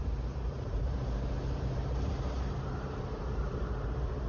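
A 1972 Volkswagen campervan's air-cooled flat-four engine running on the move, heard from inside the cab as a steady low drone with road noise. An unexplained noise runs along with it that sounds like something scraping.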